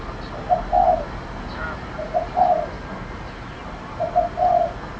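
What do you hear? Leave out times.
Spotted dove cooing as a caged decoy to lure wild doves.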